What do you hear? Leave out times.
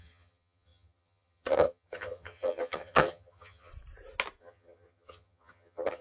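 Handling noise from plush toys being moved about.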